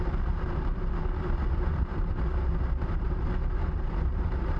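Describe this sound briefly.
Steady, loud travel noise of a commuting ride, a constant low rumble with a faint even hum that does not change.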